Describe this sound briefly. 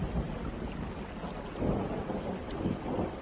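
Rain falling steadily with rolling thunder.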